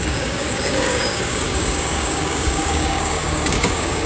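Ram ProMaster cargo van's engine running as the van rolls in slowly, a steady low rumble. Two sharp clicks near the end.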